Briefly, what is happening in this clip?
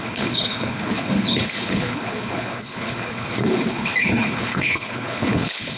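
Steel longswords clashing in sparring: a series of sharp clanks, several with short high metallic rings, mixed with thuds of footwork on a wooden floor.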